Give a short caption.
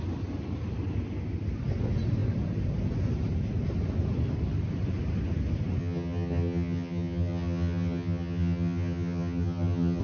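Freight train cars rolling past a grade crossing.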